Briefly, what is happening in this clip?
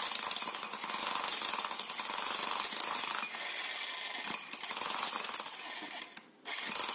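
16 kg electric demolition hammer (PH 65 H type) running, its pointed chisel bit pounding into a stone block and splitting it into chunks.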